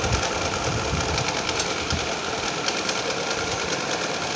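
A small motor whirring steadily.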